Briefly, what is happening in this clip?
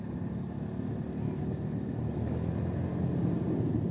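Motorcycle engine running on the move, its pitch rising and falling with the throttle, with wind rushing over the microphone.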